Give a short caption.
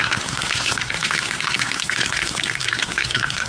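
Tempura-battered ostrich heart slices deep-frying in hot oil in a cast-iron skillet: a steady, dense sizzling and crackling of bubbling oil.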